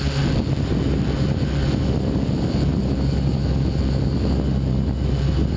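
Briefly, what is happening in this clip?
Tarot 690S hexacopter's electric motors and propellers running with a steady drone, heard from the craft itself.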